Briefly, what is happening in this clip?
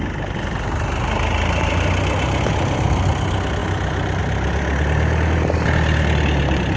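A fishing boat's engine idling with a steady low throb, over the noise of choppy waves against the hull.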